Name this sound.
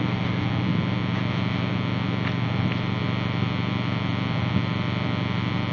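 hum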